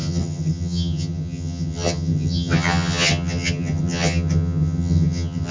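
Scattered short metallic clicks and taps of hand tools working around a car's alternator, at irregular moments, over a steady low hum.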